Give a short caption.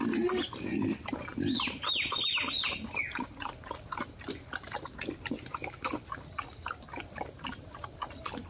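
A pig eating from a feed bowl: repeated short chewing and slurping clicks.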